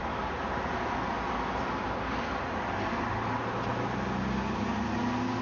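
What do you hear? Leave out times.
Volvo Olympian double-decker bus with a Cummins diesel engine and ZF automatic gearbox pulling away from a stop.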